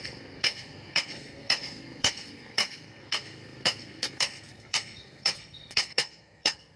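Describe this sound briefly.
Hand hammer forging a red-hot steel billhook blade on a small post anvil.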